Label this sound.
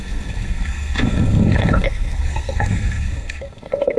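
underwater water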